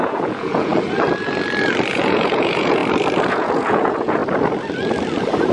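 Steady rushing noise of wind and surf at the beach, the wind buffeting the phone's microphone, with a brief faint high tone about half a second in.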